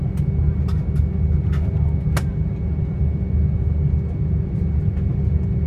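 Airliner cabin noise while taxiing: a steady low rumble with a steady engine hum over it and a few light clicks, the strongest about two and a half seconds in.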